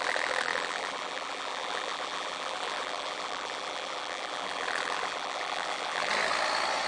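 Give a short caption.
The Case IH 3594's 8.3-litre six-cylinder turbo diesel running steadily, with a constant high whine over the engine note.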